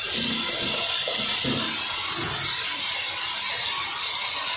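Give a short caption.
Ground-beef hamburger steak sizzling as it is laid into a hot skillet: a steady hiss that starts at once and slowly fades.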